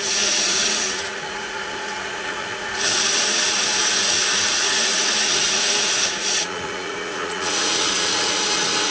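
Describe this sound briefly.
Small benchtop metal lathe running steadily, its motor and gearing giving a constant whine while the cutting tool turns a metal workpiece.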